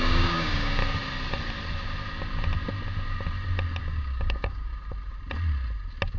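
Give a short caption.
KTM 250 EXC two-stroke enduro motorcycle engine being ridden.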